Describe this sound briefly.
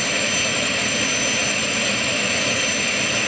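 Small gas turbine engine running.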